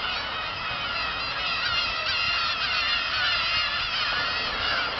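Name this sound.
gull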